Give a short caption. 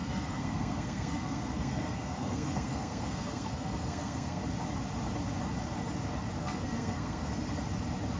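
Diesel-hauled freight train rolling over a level crossing: a steady rumble and clatter of wagon wheels on the rails.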